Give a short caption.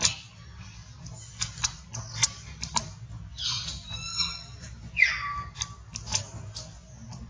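Dry leaves crackling and rustling in sharp clicks as a baby macaque moves over them.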